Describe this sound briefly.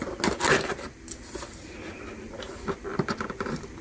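A small knife slitting the packing tape on a cardboard air-rifle box.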